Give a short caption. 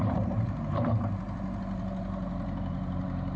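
New Holland C232 compact track loader's diesel engine running.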